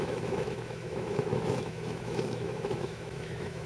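Pellet-fuelled woodgas gasifier stove burning at full power, its small 12-volt blower fan running: a steady hum of fan and flame.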